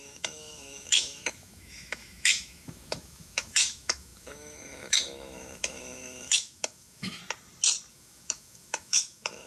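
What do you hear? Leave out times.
A home-made rap beat played back from a computer recording.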